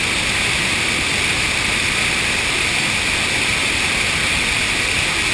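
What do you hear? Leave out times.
Steady rush of running stream water, an even hiss with no distinct splashes or other events.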